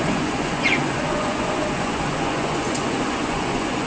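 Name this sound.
budgie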